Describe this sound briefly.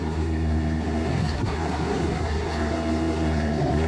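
Bobcat compact track loader's diesel engine running steadily under work, with a high whine that wavers in pitch.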